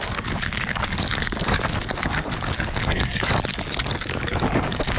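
Strong gusting wind buffeting the camera microphone in a tropical-storm rain squall, a heavy steady rumble, with many sharp ticks of raindrops striking the camera.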